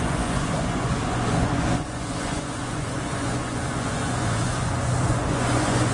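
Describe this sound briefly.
Heavy diesel trucks hauling belly-dump gravel trailers driving past, engines running steadily under load.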